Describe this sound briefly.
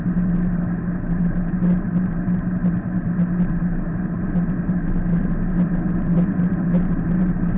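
Steady low hum and rumble of an e-bike being ridden along a street, picked up by a camera mounted on the bike.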